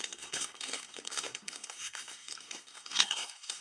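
Crinkly foil wrapper of a blind-box figure being crumpled and torn open by hand. It makes a continuous run of crackles, with one sharper, louder crackle a little after three seconds in.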